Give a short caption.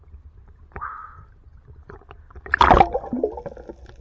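Underwater sound of a night spearfishing dive, muffled water gurgling and rumbling with sharp knocks and bumps now and then.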